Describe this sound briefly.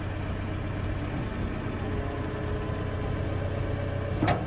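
Caterpillar backhoe loader's diesel engine running steadily, heard from the operator's cab while the boom, arm and bucket are worked.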